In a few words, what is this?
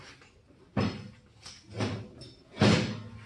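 buggy frame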